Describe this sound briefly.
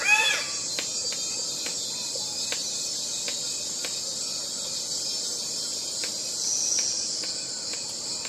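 Steady high drone of rainforest insects.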